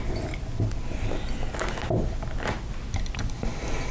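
Small scattered clicks and light rattling as a handful of cupcake picks are taken out of an old mustard jar, with a quick run of ticks near the end.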